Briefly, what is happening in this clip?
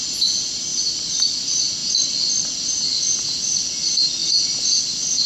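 Steady chorus of rainforest insects at night, a dense high-pitched trilling and rapid chirping.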